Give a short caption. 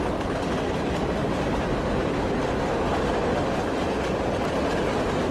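Norfolk Southern freight train passing.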